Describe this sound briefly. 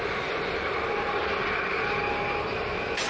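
Large Nuri-class container ship passing close by.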